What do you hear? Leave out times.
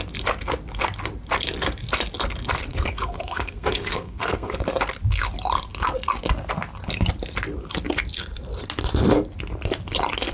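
Close-miked eating of soupy tteokbokki: wet chewing and mouth smacks, broth sipped from a spoon, and crunchy bites, with utensils clicking.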